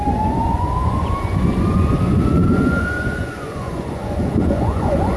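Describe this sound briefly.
A siren wails.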